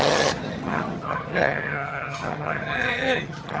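Indistinct voices of people talking, with a brief burst of rushing noise at the very start.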